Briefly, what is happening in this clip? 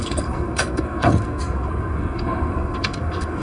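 Water being poured into an electric kettle, its tone rising as it fills.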